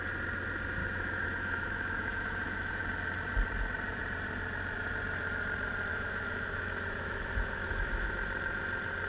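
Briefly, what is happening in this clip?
Underwater sound of a boat's engine running steadily, a constant drone whose pitch drifts slowly.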